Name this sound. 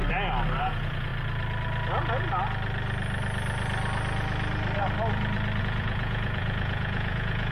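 tractor engine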